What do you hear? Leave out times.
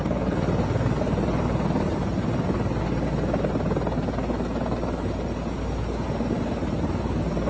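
Erickson S-64 Air-Crane heavy-lift helicopter hovering, its rotor and turbines making a loud, steady heavy drone with a thin high whine above it.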